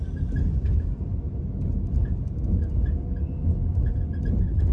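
Loud, steady low rumble with a noisy wash over it.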